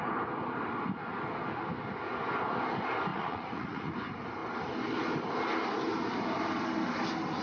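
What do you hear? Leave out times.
Airbus A320-232's IAE V2500 turbofan engines on landing approach, passing low overhead.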